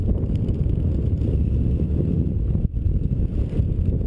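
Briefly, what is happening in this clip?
Airflow rushing over a GoPro's microphone during paraglider flight: steady, loud, low wind noise.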